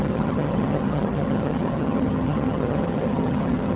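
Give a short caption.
Steady machinery hum with a low rumble and a few held tones, unchanging throughout.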